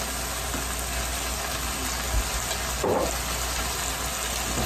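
Vegetables sizzling steadily in a hot pan of oil as a stir-fry cooks, with one brief louder sound about three seconds in.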